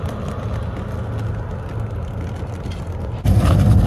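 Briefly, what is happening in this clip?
Metal spoon stirring honey into puffed grain in a metal pot.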